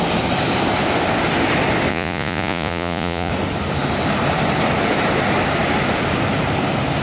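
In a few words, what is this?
waves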